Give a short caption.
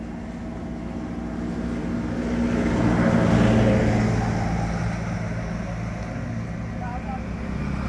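A motor vehicle passing by on the road.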